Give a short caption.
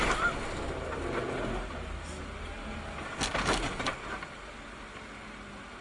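Steady engine and road noise from inside a minibus driving on a wet road.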